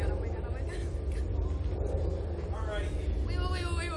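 Young girls' voices murmuring briefly, mostly near the end, over a steady low rumble.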